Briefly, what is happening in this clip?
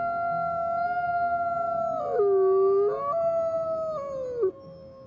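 Wolf howling.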